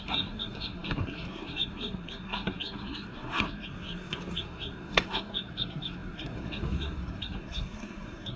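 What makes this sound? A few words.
chick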